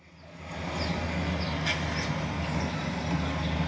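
A low, steady rumble in a television programme's soundtrack, heard through the TV's speakers; it fades in over the first half-second, with a few faint short high chirps above it.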